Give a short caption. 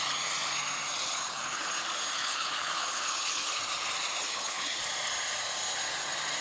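Jakadofsky Pro X kerosene turbine and 4.5 m main rotor of a 1:2.6-scale SA-315B Lama model helicopter in a low hover: a steady high turbine whine over the rush of the rotor blades. The tone shifts slowly as the helicopter moves.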